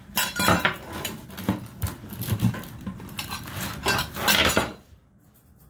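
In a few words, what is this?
clatter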